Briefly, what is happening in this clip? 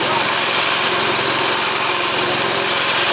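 Small Honda 5 hp single-cylinder engine catching on a pull of the starter cord and running steadily, belt-driving a salvaged refrigeration compressor that is pumping air.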